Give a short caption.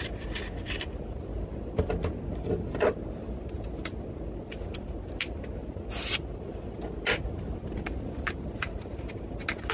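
Paper and foil candy wrappers handled by hand.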